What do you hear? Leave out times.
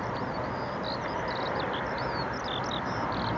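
Many small birds chirping in quick, short calls over a steady, even rumble.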